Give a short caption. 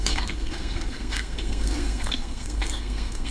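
Close-up chewing of a battered onion ring, with many small irregular wet mouth clicks.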